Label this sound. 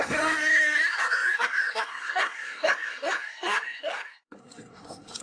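laughter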